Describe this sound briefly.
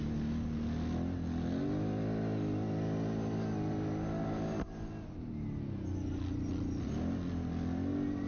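ATV engine of the riding quad, revving up and easing off again and again as it accelerates and slows on a dirt track, its pitch rising and falling.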